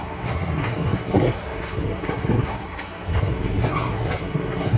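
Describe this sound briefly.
Freight train of red open box wagons rolling past, the wheels clattering over rail joints with a steady rumble.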